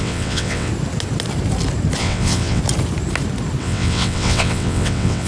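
Scattered light clicks and crackles from hands handling fresh leaves, herb sprigs and bamboo skewers, with a dull thump near the end.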